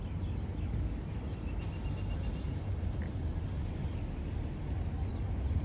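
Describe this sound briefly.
Many small birds chirping in short, scattered calls over a steady low rumble.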